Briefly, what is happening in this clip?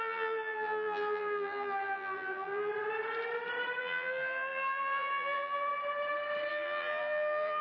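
Civil defence siren wailing loudly.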